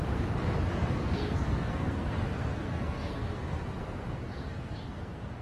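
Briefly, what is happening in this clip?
Outdoor street ambience.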